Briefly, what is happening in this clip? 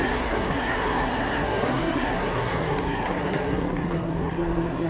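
Vintage Late Model race car's carbureted engine at racing speed on a dirt oval, heard loud from on board. It revs up along the straights and falls back going into the turns, several times over.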